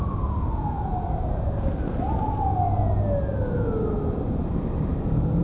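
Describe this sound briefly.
Distant emergency-vehicle sirens wailing in slow rising and falling glides, at times two at once, over a steady low city hum. This is the ambient city soundscape of a virtual skyscraper environment.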